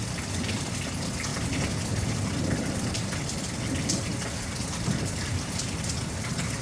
Recorded with a pair of DPA4060s and a Sound Devices MixPre-3.